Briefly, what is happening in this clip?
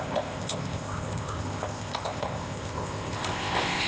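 Steady low hum of the chain link fence machine, with scattered sharp metallic clicks and taps as its adjusting screws are loosened and tightened with a tool.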